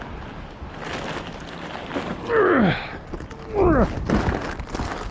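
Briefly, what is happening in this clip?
Footsteps and the crinkle of black plastic trash bags.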